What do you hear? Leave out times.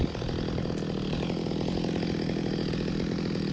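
Chainsaw at high revs cutting wood.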